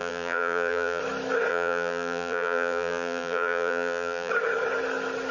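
Pulsing, sonar-like ping coming from the speaker inside Boeing's Starliner capsule, picked up by a microphone held to it and sent over the radio link: a steady hum with a tone that swells about once a second. NASA put it down to feedback in the audio system linking the station and the spacecraft.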